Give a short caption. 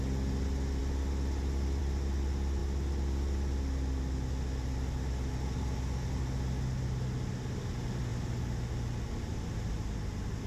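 Single-engine light plane's engine and propeller droning steadily inside the cabin, in flight.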